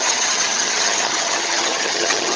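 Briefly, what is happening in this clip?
Marx prewar tinplate toy train with its Commodore Vanderbilt locomotive running on tinplate track: a steady metallic whirring rattle of motor and wheels. It swells and fades gently as the train circles the layout.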